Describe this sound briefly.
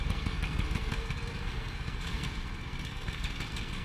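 Indoor rental go-kart engine running hard under throttle, heard close up from the kart itself. The note dips briefly a few times, as when lifting off for corners.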